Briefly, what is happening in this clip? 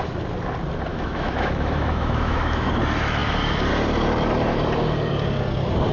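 Steady wind and road rumble on a bike-mounted action camera as a mountain bike rides along asphalt.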